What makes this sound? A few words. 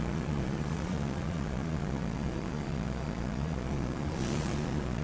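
subway train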